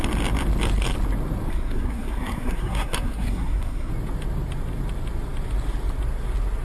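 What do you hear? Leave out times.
Steady road, tyre and engine noise heard from inside a moving car.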